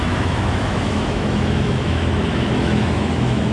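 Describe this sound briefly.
Road traffic: steady vehicle engine and tyre noise.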